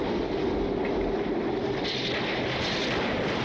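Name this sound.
rain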